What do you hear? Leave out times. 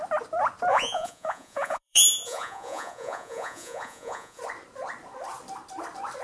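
Guinea pigs wheeking: rapid strings of high squeaks.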